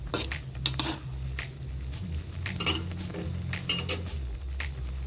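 A metal ladle clinking and scraping against a wok while stirring a wet sauté of sponge gourd and glass noodles. The strikes are sharp and irregular, about one or two a second, with a quick double clink about three and a half seconds in.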